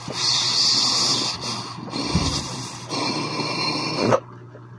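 Glass dab rig bubbling as a long pull is drawn through its water, in two stretches, the first the louder, cutting off suddenly about four seconds in.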